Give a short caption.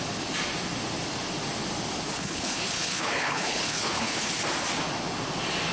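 Steady noise from a Homag flatbed CNC and its dust extraction, with irregular knocks and clatter as cut 3/4-inch melamine panels are pushed off the bed onto the outfeed table.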